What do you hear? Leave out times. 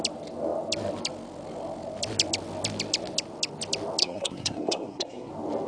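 Hummingbirds' wings humming close by in a wavering buzz.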